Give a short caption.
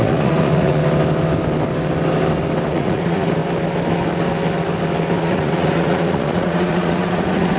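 Paratrike's pusher engine and propeller droning steadily in powered flight.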